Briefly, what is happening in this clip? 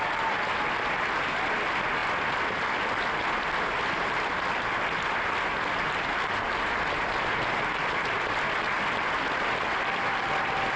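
A large audience applauding, a dense, steady clapping that doesn't let up.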